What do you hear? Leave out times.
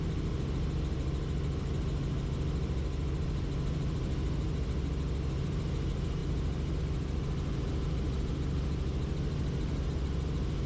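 Helicopter engine and rotor running, a loud steady drone with several constant low hums that does not change.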